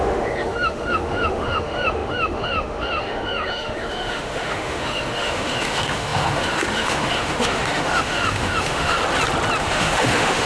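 A flock of birds calling in quick succession, short honking calls several a second for a few seconds, then scattered light clicks and ticks over a faint steady rushing background.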